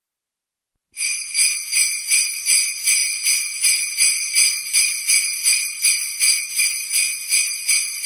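Sleigh bells shaken in a steady rhythm, about three shakes a second, starting about a second in after silence.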